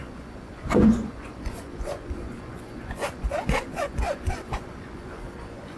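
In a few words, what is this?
sieve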